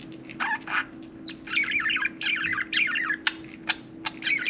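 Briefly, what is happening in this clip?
Budgerigars chirping and chattering in quick runs of short calls.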